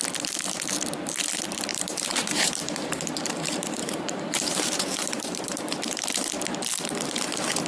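Clear plastic wrappers on packaged squishy toys crinkling and crackling as they are handled and turned over, in quick irregular crackles.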